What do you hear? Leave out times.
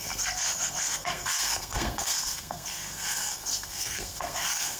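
A metal fork rubbing and scraping as butter is spread over gözleme frying in a nonstick pan.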